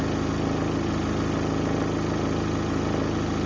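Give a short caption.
A bus's diesel engine heard from inside the rear of the saloon, revving up as it pulls away, with a faint high whistle rising with it that the uploader puts down to a turbo air leak.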